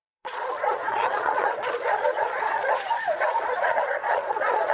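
Dogs barking and yipping without pause, starting about half a second in, with a faint steady hum underneath.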